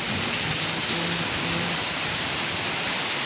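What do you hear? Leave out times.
Heavy rain pouring steadily onto paving and foliage, an even, dense hiss.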